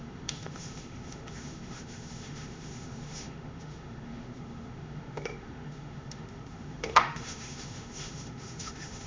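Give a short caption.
Hands squeezing and crumbling soft, glitter-coated powdery blocks, giving scattered crunches and soft squishes over a steady low hum.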